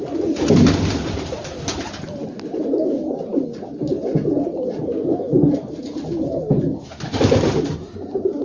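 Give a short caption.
Many domestic pigeons, Satinette fancy pigeons among them, cooing continuously in overlapping voices. Short bursts of wing flapping come several times as birds take off and land.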